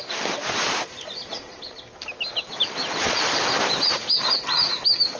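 Newly hatched Silkie chicks peeping: many short, high, downward-sliding peeps, thickest in the second half, with a few brief bursts of noise.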